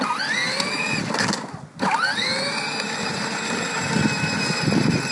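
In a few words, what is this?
electric ride-on toy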